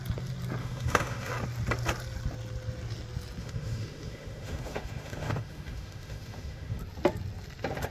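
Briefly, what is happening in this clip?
Long metal tongs poking and raking a tray of glowing charcoal with foil-wrapped fish buried in the coals: scattered clicks and scrapes of metal on coals and foil, with faint crackling.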